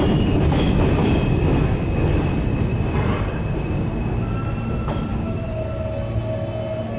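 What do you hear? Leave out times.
New York City subway train running through the station, its steel wheels clacking over rail joints with high steady squeals.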